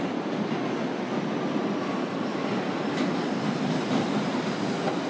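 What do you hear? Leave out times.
R62A subway train pulling into the station.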